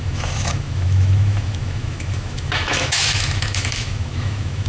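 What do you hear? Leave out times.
A thin prying tool scraping and clicking along the edge of a Sony Xperia Z5's frame as the phone is taken apart.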